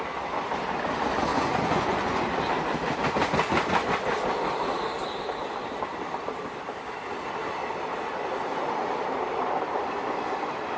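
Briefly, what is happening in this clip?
Blue passenger coaches of a train rolling past on the near track, their wheels clicking rhythmically over the rail joints.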